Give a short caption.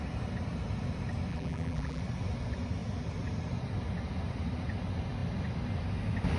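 Steady low road and tyre rumble heard inside a moving car.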